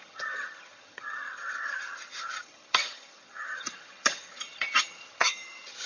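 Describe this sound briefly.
A large knife cutting and tapping through a whole fish onto a wooden stump chopping block, sharp knocks at irregular intervals as the fish is scored. Crows caw in short bursts in the background several times.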